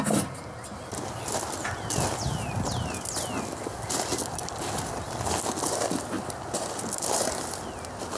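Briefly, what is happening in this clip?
Stainless-steel bee smoker being handled.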